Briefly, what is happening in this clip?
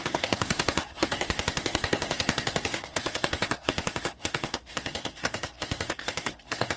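Lancer Tactical M4 airsoft electric rifle firing on full auto, its motor and full-metal gearbox cycling in a rapid, even clatter of shots, broken into a series of bursts with brief pauses between them. It fires fast.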